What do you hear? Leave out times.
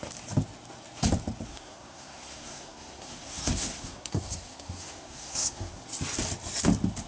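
Hands handling a cardboard shipping box: a series of short scrapes, rustles and knocks.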